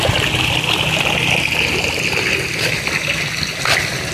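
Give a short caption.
Fountain water splashing and trickling into an ornamental pond, steady throughout, over a low steady hum.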